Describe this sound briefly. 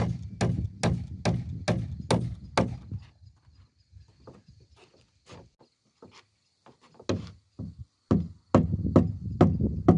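Hatchet striking the wooden frame of a timber cabin.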